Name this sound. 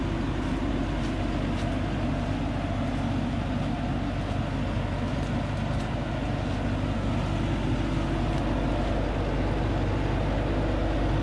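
truck engine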